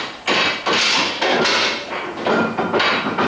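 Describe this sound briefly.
A signal box's level-crossing gate wheel being wound by hand.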